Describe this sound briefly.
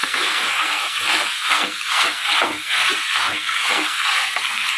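Chicken pieces sizzling in a pan of frying masala while they are stirred, the spoon scraping and knocking against the pan.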